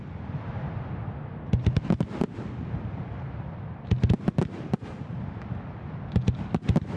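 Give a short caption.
Fireworks going off.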